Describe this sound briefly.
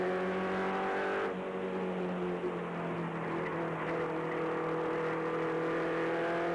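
Short-track race truck's engine heard from inside the cab at racing speed.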